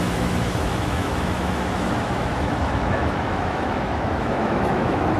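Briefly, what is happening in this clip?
City street traffic: a steady wash of passing cars.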